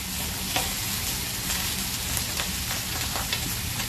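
Raw chicken pieces and vegetables frying in a hot pan: a steady sizzle with scattered small crackles as the chicken is laid in to brown.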